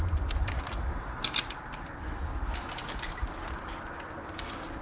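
Irregular light metallic clicks and clinks of climbing gear, carabiners and quickdraws knocking on the harness, over a low wind rumble that eases after the first second or so.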